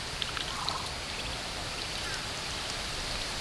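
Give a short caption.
Muscovy duck hen and her five-day-old ducklings giving soft, short calls now and then, scattered through, over steady low background noise.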